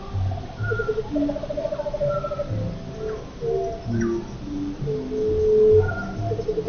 Ghost Barn, Bentonville, Arkansas, USA - Ghost Barn
Sounds emanating from the Ghost Barn at Coler Mountain Bike Preserve captured from the homestead lawn. Leaves rustle overhead.
Benton County, Arkansas, United States, 8 October 2021, 11:05